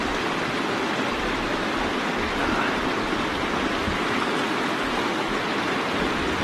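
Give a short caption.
Small mountain creek running, a faint steady rush of water.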